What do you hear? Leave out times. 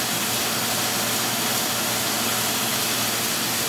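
Steady machine noise of a running Heidelberg SM 74 sheetfed offset printing press: an even hum with a constant airy hiss over it.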